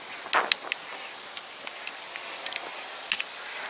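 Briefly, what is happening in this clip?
Plastic trim clips and a car trim piece clicking and crackling as they are pried and slid off the car body by gloved hands. A dense run of clicks comes first.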